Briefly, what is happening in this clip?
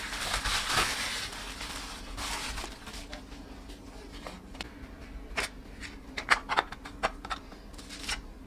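Bubble wrap crinkling and rustling as it is pulled open and unwrapped from a small phone.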